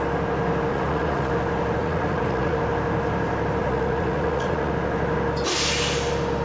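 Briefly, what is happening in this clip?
Cabin sound of a 1997 Neoplan AN440 CNG transit bus under way: a steady engine and drivetrain hum with a constant whine.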